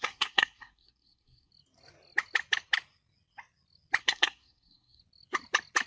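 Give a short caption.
Common moorhen fighting calls.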